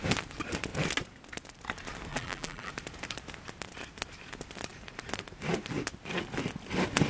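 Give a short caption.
Wood campfire crackling with irregular sharp pops and snaps.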